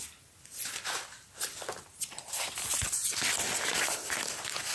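Paper and clear plastic sticker sleeves rustling and crinkling as they are handled, with a sharp knock about three seconds in.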